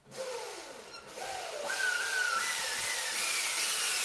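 Brushed DC electric motorcycle motor (Motenergy ME-1003) spinning up unloaded with the chain off, driven by an Alltrax controller. A whine rises in steps as the throttle is opened, over a rushing hiss, then starts to fall near the end as the throttle is eased off.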